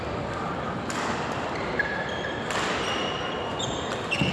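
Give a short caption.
Badminton play: rackets striking the shuttlecock in sharp cracks at irregular intervals, court shoes squeaking in short chirps, and thuds of footsteps on the court mat.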